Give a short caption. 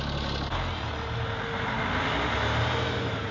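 Heavy off-road trial truck's diesel engine working hard, its revs rising and falling several times, with occasional knocks.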